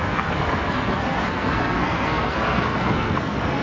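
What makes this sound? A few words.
traffic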